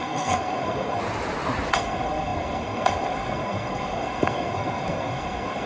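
A river running steadily over its bed, with three sharp clicks: a loud one about two seconds in that rings briefly, a smaller one a second later, and a faint one near the middle.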